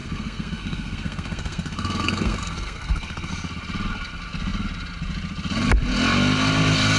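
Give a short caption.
Can-Am Outlander 450's single-cylinder engine running under throttle as the ATV wades through muddy river water, with water splashing.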